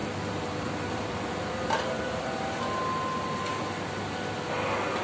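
Steady, even noise of running air-conditioning plant, with a light click about one and a half seconds in and a sharper click near the end.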